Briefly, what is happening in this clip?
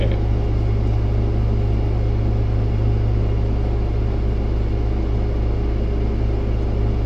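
Steady low hum and hiss of room equipment, like a running fan.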